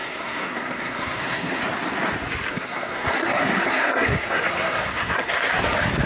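Snowboards sliding and carving on snow: a steady hiss of bases and edges with wind on the microphone, turning into rougher, louder, uneven scrapes from about halfway through as the boards cut through chopped-up snow.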